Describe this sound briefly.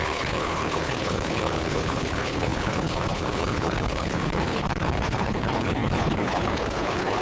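Go-kart engine heard from on board the kart, its pitch rising and falling several times as the kart accelerates along the straights and slows into the corners, over a loud steady rushing noise.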